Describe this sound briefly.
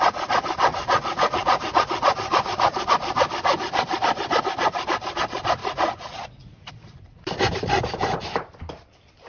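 Wooden frame saw cutting across a wooden board by hand, in fast, even back-and-forth strokes.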